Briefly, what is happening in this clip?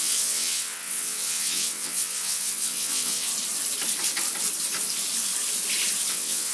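Handheld shower head spraying water into a bathtub and over a lizard, a steady hiss that drops away briefly a few times.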